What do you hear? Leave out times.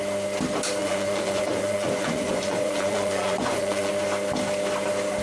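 Hoover AC158 Classica 1000 washing machine running a steady electric hum, most likely its drain pump emptying the drum during the rinse, with a few sharp knocks from the drum and laundry.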